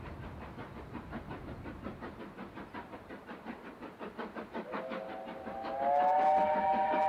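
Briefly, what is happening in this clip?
BR Standard 4MT steam locomotive approaching under power, its exhaust beats growing louder as it nears.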